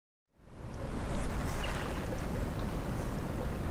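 Silence, then a steady outdoor hiss fades in about half a second in, with one brief sharp sound about one and a half seconds in.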